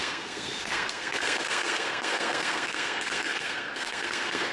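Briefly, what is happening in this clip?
Fireworks going off.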